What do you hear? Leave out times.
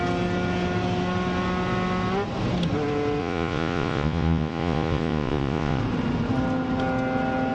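BMW Z4 M Coupé's S54B32 3.2-litre straight-six at full throttle, heard from inside the cabin, pulling hard through the gears.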